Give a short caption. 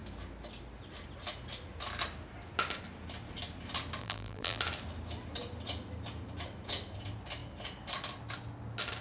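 Loosened steel lug nuts being spun off the wheel studs by hand and clinking together in the palm: many irregular small metallic clicks.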